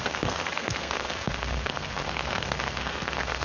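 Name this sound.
rain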